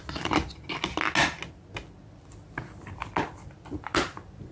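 Plastic Blu-ray case being handled and shut, giving a run of short plastic clicks and scrapes, with sharp clicks a little after one second and about four seconds in.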